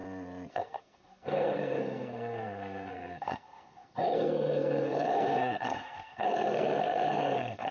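A dog growling over a piece of food it holds in its mouth as a hand reaches for it, a warning to keep it. The growls are long and low, in about five drawn-out bouts of a second or two each with short breaks between.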